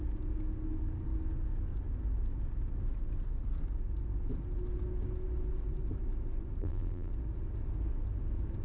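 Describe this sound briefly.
Mercury Mountaineer SUV driving, heard from inside the cabin: a steady low rumble of engine and tyres, with light rattles and clicks. A faint whine comes and goes a few times.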